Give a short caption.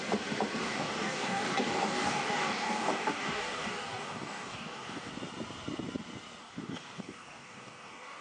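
Train pulling away.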